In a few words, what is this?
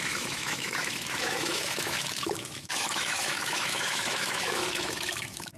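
pouring water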